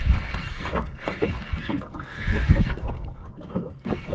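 Water slapping and lapping against a small fishing boat's hull, with a low wind rumble on the microphone and irregular knocks.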